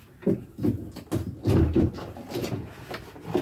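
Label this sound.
boat steering helm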